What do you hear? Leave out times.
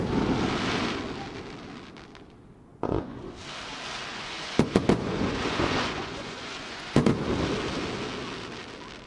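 Sato Enka aerial fireworks going off in a rapid string.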